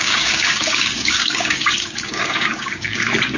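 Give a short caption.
Kitchen tap running into a sink, water splashing and trickling unevenly as something is handled under it.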